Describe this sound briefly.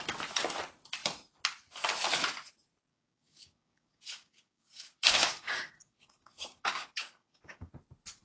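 Crumpled brown paper bag crinkling and rustling in short bursts as a kitten moves in and around it.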